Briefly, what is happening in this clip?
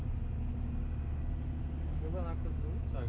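Valtra tractor's diesel engine running at a steady, unchanging speed, heard as a loud low drone from inside the cab while the tractor compacts a grass silage clamp with a front-mounted silage distributor.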